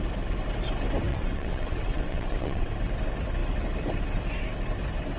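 Steady rumble inside a car moving slowly through a flooded street in heavy rain: the engine running under a constant wash of rain and water noise.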